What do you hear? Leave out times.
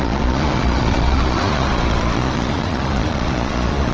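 A road or rail vehicle passing in street traffic.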